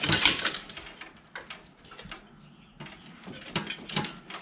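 Metal clinking and rattling of an engine hoist's lifting chain being handled, in a few short bursts, with the longest near the end.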